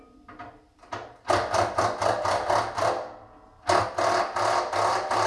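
Cordless drill/driver run in two bursts of under two seconds each, one about a second in and one about three and a half seconds in, each a rapid, even mechanical clatter.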